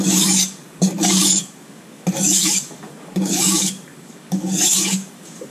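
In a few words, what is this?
knife sharpening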